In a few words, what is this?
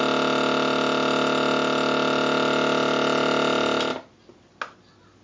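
vacuum sealer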